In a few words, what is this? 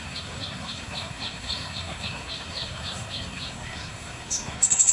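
dove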